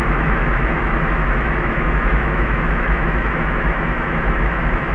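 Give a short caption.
Steady layered sleep noise: a deep, even hiss heaviest in the bass, with no high treble, easing very slightly in level.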